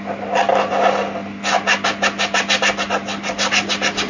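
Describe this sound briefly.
Thick paint-marker tip scratching on paper in runs of quick back-and-forth strokes as an area is coloured in, with short pauses between runs. A faint steady low hum runs underneath.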